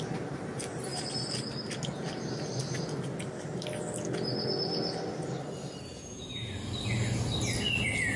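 Small birds chirping: short high trills a few times, then a quick run of short falling chirps near the end, over a steady low background rumble with a few faint clicks.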